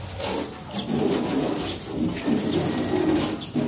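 Pigeons cooing: a string of short, low coos, about two a second.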